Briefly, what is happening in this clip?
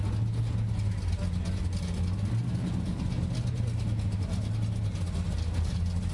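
Chevrolet Chevelle's engine running close by with a deep, steady rumble, its pitch rising and falling slightly now and then as it is revved lightly.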